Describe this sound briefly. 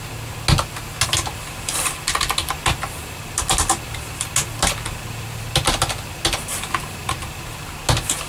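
Computer keyboard being typed on.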